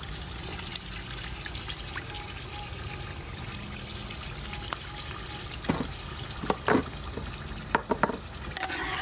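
Chicken stock trickling through a wire-mesh strainer into a steel pot of fried tomato sauce, a steady pouring, dribbling sound. From about six seconds in come several sharp knocks.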